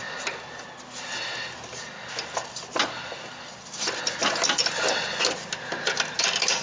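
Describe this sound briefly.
Flywheel puller being worked on a Briggs & Stratton engine's flywheel: scattered sharp metal clicks.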